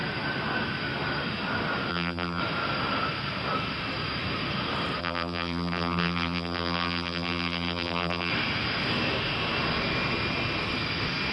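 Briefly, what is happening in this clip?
The two Turbo-Union RB199 turbofans of a Panavia Tornado IDS running at taxi power, a loud, steady jet whine.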